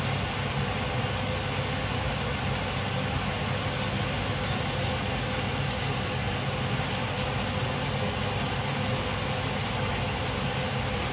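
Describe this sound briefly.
A pot of sinigang at a rolling boil on the stove.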